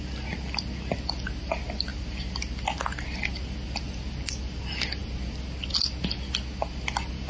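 A baby's lips and mouth sucking and smacking at a small green piece held to them: irregular soft wet clicks and smacks, with the sharpest about six seconds in.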